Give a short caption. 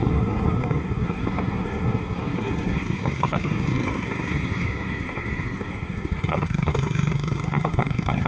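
Riding a mountain bike along a road: a steady rush of wind and tyre noise, broken by sharp clicks and rattles from the bike jolting over bumps.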